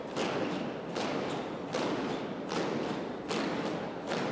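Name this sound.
marching footsteps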